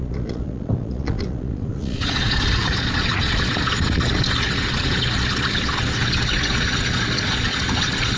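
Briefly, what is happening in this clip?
Small loudspeaker driven by an ESP32 sound board playing back a recording of steadily trickling water.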